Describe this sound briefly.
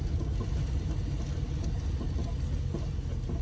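A car's engine and road noise heard from inside the cabin while driving slowly: a steady low rumble.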